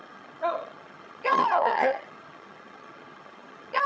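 Loud taekwondo kihap shouts with a falling pitch, one about one and a half seconds in and another starting near the end, each with a kick; a short quieter call comes just before the first, and a sharp snap follows it.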